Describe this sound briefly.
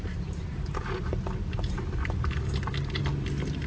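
Newborn San'in Shiba puppies suckling at their mother's teats: a continual patter of small wet clicks and smacks from their mouths, over a low steady rumble.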